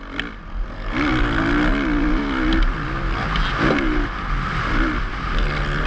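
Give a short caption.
Motocross bike engine heard onboard, revving up and down over and over as the rider accelerates and backs off through the corners and straights, over a steady rushing noise. The sound drops out sharply for an instant a few times.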